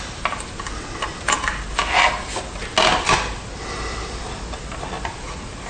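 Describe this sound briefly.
Timex Sinclair 1000's plastic case being closed and handled on a tabletop: scattered light clicks and taps.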